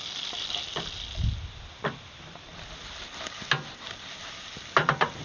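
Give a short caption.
Sliced mushrooms and chopped vegetables sizzling as they fry in a frying pan, with knocks and scrapes as the ingredients are tipped in from a wooden chopping board and stirred.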